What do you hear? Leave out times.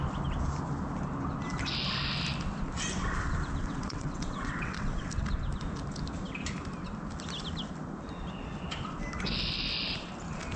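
Blue jays and a red-bellied woodpecker at a feeder: scattered light taps and pecks.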